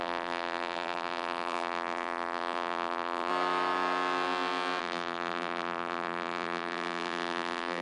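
Ship's horn sounding one long, steady blast, with the tone changing near the end.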